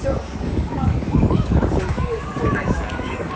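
Indistinct voices of people talking, with wind rumbling on the microphone.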